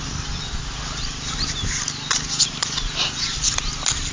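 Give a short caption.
Open-air ambience in a grassy field.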